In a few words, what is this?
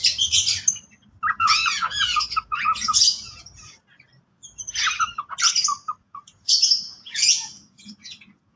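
birds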